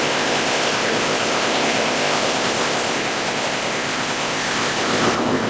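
Steady rushing of sea surf on a pebble beach, an even hiss with no distinct strokes, thinning slightly near the end.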